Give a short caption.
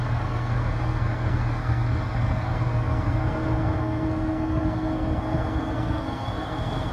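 Diesel engine of a Case IH FLX4510 fertilizer floater idling steadily.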